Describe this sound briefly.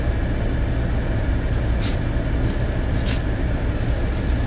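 Steady low hum of a car idling, heard from inside its cabin.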